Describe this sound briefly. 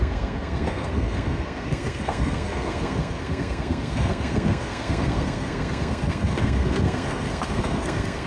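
Gusty wind buffeting the microphone over the low rumble of a motor yacht cruising past and the wash of its wake.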